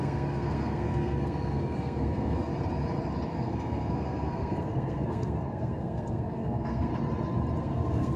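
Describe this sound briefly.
Engine drone and tyre and road noise heard from inside a moving vehicle's cab, running steadily at cruising speed on the highway.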